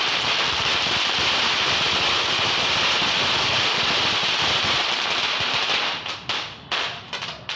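A bundle of about 25 Kit Kat firecrackers taped together going off at once: a few sharp cracks, then dense, continuous crackling for about six seconds, thinning into separate scattered bangs near the end.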